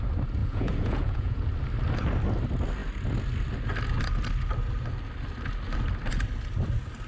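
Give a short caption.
Wind buffeting the microphone of a camera on a mountain bike moving at speed. Under it runs a steady low rumble, with frequent rattling clicks and knocks from the bike on rough ground.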